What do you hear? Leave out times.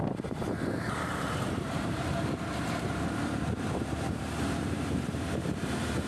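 Motorcycle riding at speed on a highway: wind rushing over the microphone with the bike's engine running underneath, a steady low rumble.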